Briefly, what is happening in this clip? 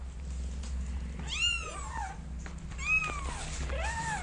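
Young kittens mewing.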